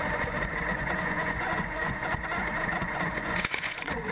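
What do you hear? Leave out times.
Electric RC speedboat (ProBoat Miss Geico) running fast over choppy water, heard from on board: a motor whine with a wandering pitch over rushing water and spray.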